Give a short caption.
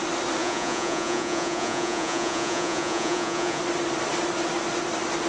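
Standing ICE high-speed train power car's cooling fans spinning up.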